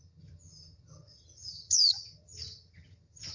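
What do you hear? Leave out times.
Female white-eye (pleci) calling.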